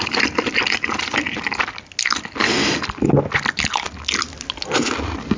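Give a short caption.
Close-miked biting and chewing of a Korean yangnyeom fried chicken drumstick: the thin batter coated in sticky sauce crunches and crackles with each bite, mixed with wet chewing, broken by a couple of brief pauses.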